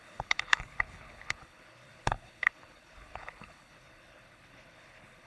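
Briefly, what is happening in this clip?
Lionel toy trains running on three-rail track: a steady rumble and hum of motors and wheels.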